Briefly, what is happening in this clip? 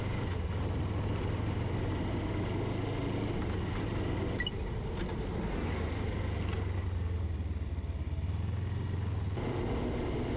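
Car driving on the road: steady engine and tyre noise, the engine note shifting abruptly a few times.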